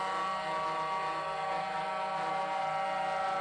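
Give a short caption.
Lorry air horns sounding together in one long, unbroken chord of steady tones as the trucks drive slowly by.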